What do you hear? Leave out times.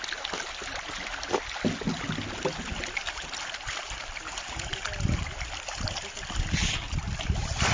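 Steady splashing and trickling of water across a fish pond.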